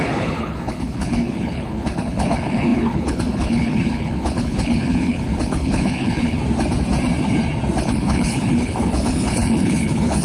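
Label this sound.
train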